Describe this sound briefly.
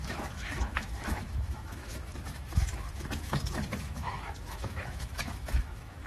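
A young Great Dane and a rooster scuffling on dry, leaf-strewn ground in play: a scatter of quick footfalls, rustles and small thumps.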